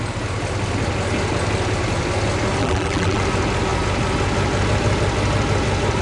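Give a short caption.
The 1965 Chevrolet Impala SS's 396 cubic-inch V8 is idling steadily and smooth, just after being started.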